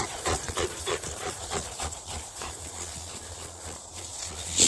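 Shepherd dog panting quickly, in short rapid breaths that grow fainter after a couple of seconds. One short, sharp noise near the end is the loudest sound.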